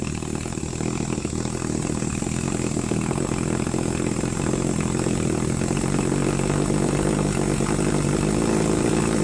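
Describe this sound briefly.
Homemade copper-pipe pulsejet fired on propane, with compressed air from a blow gun forced into its intake.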